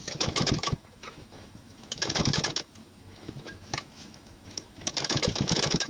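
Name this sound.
sewing machine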